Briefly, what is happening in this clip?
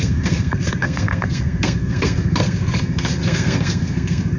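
Steady low hum of a running motor.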